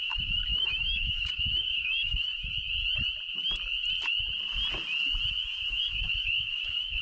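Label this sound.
frogs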